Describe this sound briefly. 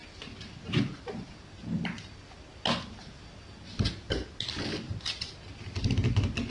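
Vanilla ice cream being scooped from a plastic tub into a plastic blender jug: scattered faint clicks and knocks of the utensil against plastic.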